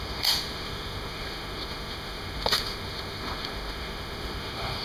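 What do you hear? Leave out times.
A man working in shallow creek water: a few sharp clicks.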